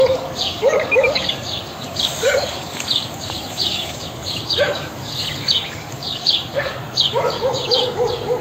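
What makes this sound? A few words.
birds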